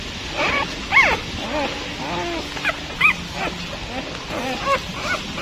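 Newborn puppies, only a few days old, whimpering in a litter: a run of short, high squeaks that rise and fall in pitch.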